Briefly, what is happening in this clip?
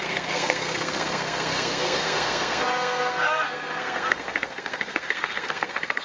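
A motor vehicle passing on the road.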